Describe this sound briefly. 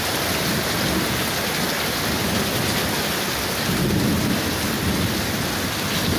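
Heavy rain pouring steadily onto a street and porch.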